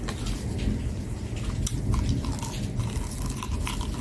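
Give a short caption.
Close-up chewing and mouth sounds of a person eating with her fingers: irregular wet smacks and clicks as she chews and sucks food off her fingers, over a steady low rumble.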